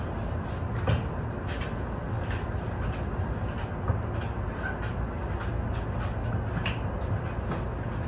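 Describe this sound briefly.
JR East E231-1000 series commuter train running on continuous welded (long) rail, heard from the cab as a steady rumble of wheels on rail, scattered light clicks throughout.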